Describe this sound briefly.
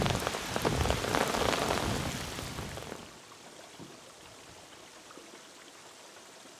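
Heavy rain falling steadily on a pond.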